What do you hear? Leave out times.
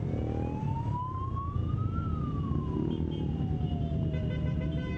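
Many motorcycle engines running together as a column of bikes rides past.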